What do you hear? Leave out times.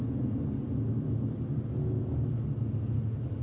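Steady low road rumble heard from inside a moving car.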